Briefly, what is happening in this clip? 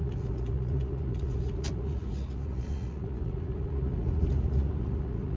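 Car interior noise while driving at town speeds: a steady low rumble of engine and tyres with a humming engine note, broken by a few brief knocks and rattles.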